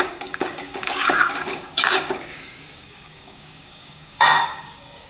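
Steel ladle stirring buttermilk in a metal pot, scraping and clinking against the pot for about two seconds. A little past four seconds in, one loud ringing metal clank.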